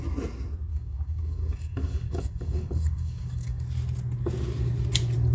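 Scissors cutting a paper shop towel into a strip: irregular short snips, the sharpest near the end, over a low steady background hum.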